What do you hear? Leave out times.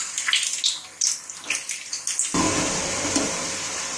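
Square pieces of potato and wheat-flour dough shallow-frying in hot oil in a non-stick pan, with a steady sizzle.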